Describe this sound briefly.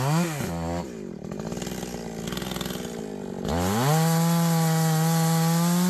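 Two-stroke GZ4350 chainsaw cutting into the trunk of a very hard cây cầy (wild almond) tree, its engine pitch dipping and recovering over and over as the chain bites.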